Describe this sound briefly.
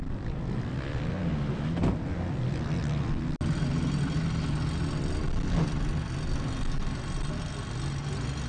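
A farm tractor's diesel engine running steadily.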